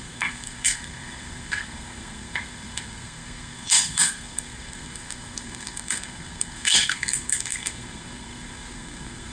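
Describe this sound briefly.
Eggs tapped against the edge of a metal fork to crack their shells: sharp clicks, often two in quick succession, with short crackling bursts as shells are broken open. Four eggs are cracked one after another.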